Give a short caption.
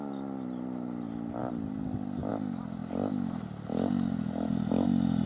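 Bajaj Pulsar 150's single-cylinder engine running through an aftermarket Akrapovic exhaust as the motorcycle approaches. The engine note rises and dips several times.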